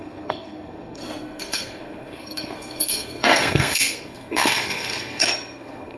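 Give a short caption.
Hollow plastic ride-on car body being handled and turned over on a tiled floor.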